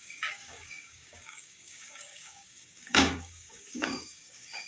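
Spatula stirring and scraping sprouted moong and chana in a stainless steel pan: scattered short scrapes, the loudest a little past three seconds in with another about a second later.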